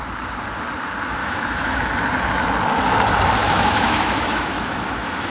Soundscapes > Urban
A car driving by in Hervanta, Tampere. Some wind may be heard in the background. The sound was recorded using a Samsung Galaxy A25 phone
Car, field-recording